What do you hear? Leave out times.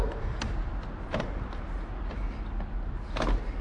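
Riding a bicycle with a handlebar-mounted camera: steady wind buffeting on the microphone and tyre rumble, with scattered sharp clicks and rattles from the bike as it rolls over the path and paving.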